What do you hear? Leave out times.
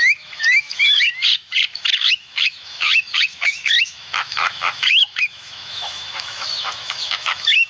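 Javan myna (jalak kebo) singing vigorously.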